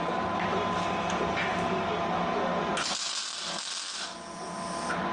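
Angle grinder grinding steel, a bright hissing grind that starts about three seconds in and stops about two seconds later. Before it, a steady hum with a few light metal clinks.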